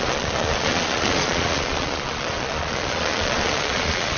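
Wind buffeting the microphone over a steady wash of sea, with no whistle or other distinct sound.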